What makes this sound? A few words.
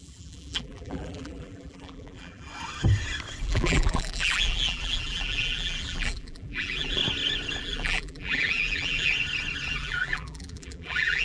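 fishing reel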